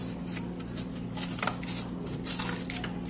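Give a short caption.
Scissors snipping short slits into the edge of a sheet of cardboard.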